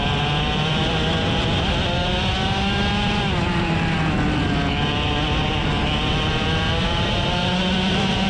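IAME X30 125cc two-stroke kart engine running hard on track. Its note falls about three seconds in as it slows, then climbs again as it accelerates, and rises once more near the end, over a steady rush of noise.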